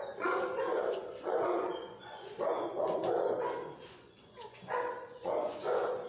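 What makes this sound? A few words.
dog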